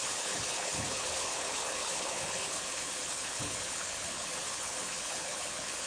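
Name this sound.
steam train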